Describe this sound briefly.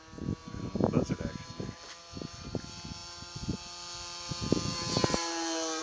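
Electric RC model warbird passing overhead.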